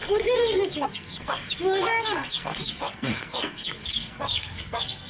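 Chicken chicks peeping rapidly and loudly, a stream of short, high, falling peeps, the distress calls of chicks being chased and caught. A hen gives a couple of lower calls near the start and about two seconds in.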